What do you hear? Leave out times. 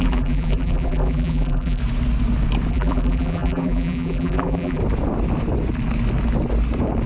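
Loud, steady rushing noise with wind buffeting the microphone over a continuous low rumble.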